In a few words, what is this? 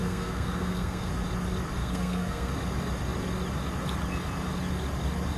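locomotive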